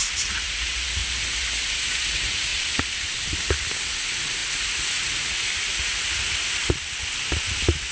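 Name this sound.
waterfall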